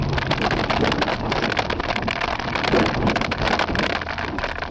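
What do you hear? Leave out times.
1984 Plymouth's 318 V8, exhaust open at the manifolds with no pipes behind them, running hard as the car is driven over a rough dirt track, heard from inside the cabin. The engine note rises and falls, over a constant clatter and knocking from the body and suspension.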